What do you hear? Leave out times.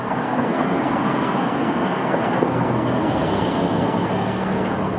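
A vehicle passing by.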